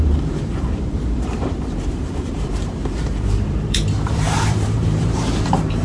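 Small handling sounds of threads being trimmed with snips and a neoprene wetsuit being moved at a sewing machine: a sharp click about three and a half seconds in, then a brief rustle, over a low steady hum.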